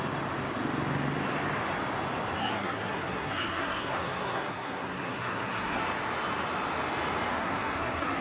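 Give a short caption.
ALCo diesel-electric locomotive running with a train.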